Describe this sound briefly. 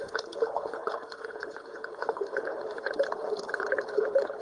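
Muffled underwater sound picked up by a camera held beneath the surface while snorkeling: a steady wash of moving water, dotted throughout with short sharp clicks and crackles.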